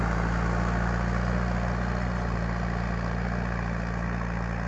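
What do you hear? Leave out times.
Massey Ferguson 168 tractor's four-cylinder diesel engine running steadily under load while pulling a tine cultivator through the soil.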